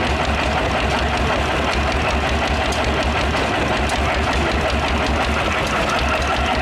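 Vintage single-cylinder stationary engines running with a steady, even beat and light mechanical clicking.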